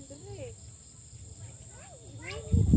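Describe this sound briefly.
Steady high-pitched drone of crickets or similar insects in vegetation, with faint wavering voices.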